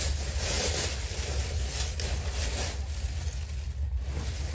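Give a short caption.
A plastic shopping bag rustling and crinkling continuously as clothing is pulled out of it, with small swells in the noise, over a steady low rumble.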